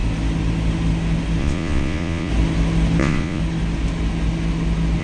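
Steady low machine hum with a low rumble underneath, and a single sharp tap a little over two and a half seconds in.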